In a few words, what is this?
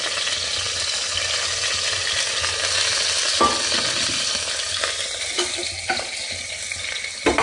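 frying onions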